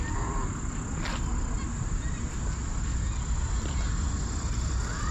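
Insects, crickets by their sound, chirping in a steady high-pitched drone over a low rumble, with a few faint short bird chirps.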